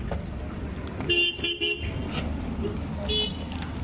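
Vehicle horn honking: a quick run of short beeps about one and a half seconds in, then one more brief toot near the end, over a steady background of traffic noise.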